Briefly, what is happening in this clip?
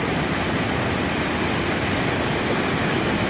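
Ocean surf breaking on a rocky shore.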